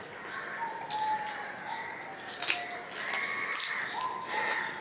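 Close-up eating sounds: a man chewing a handful of rice and fried hilsa fish, with a few sharp, wet mouth clicks and smacks, the loudest near the middle.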